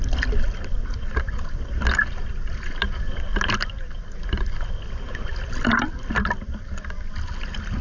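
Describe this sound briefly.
Shallow sea water lapping and splashing against a waterproof camera held at the surface.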